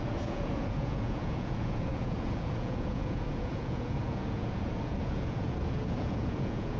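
Osaka Metro Midosuji Line subway train running at speed, heard from inside the carriage: a steady, unbroken rumble of wheels and running noise.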